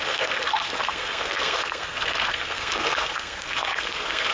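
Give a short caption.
Small waves lapping and splashing onto a sandy lake shore.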